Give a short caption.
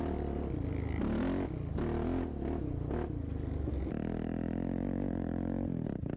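Off-road engines running on a rocky dirt trail: first the Yamaha Raptor 700 ATV's single-cylinder engine under way, with gravel clattering and scraping underneath.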